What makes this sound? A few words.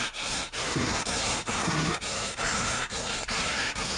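breathing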